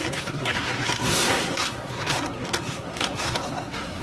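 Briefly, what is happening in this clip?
Kitchen sounds around a large aluminium pot of boiling noodle water: a steady rushing noise.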